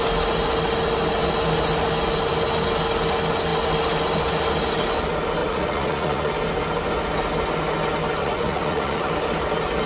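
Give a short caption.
Mitsubishi manual lathe running under cut, plain-turning a long 60 mm steel shaft supported by a homemade follow rest with roller bearings: a steady machine drone with one constant high tone over cutting noise.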